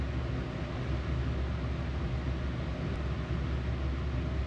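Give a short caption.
Steady kitchen hum as a pot of curry chanko stew cooks on the stove.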